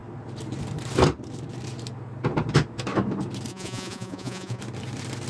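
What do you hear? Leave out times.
Clear plastic packaging bag crinkling and rustling in irregular bursts as hands unwrap a part.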